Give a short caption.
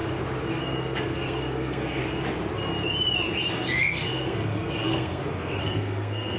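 City bus running, heard from inside the cabin: a steady engine drone with a rapid, evenly spaced high beeping throughout.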